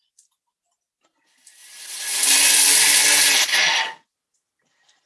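Thermomix food processor running its blade at high speed for about three seconds. It builds up over about a second, holds steady, then cuts off, with the motor's pitch falling as it winds down.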